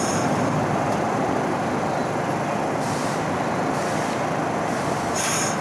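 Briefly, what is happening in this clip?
A New York City subway train of R62-family cars running through the station with a steady rumble of wheels on rail.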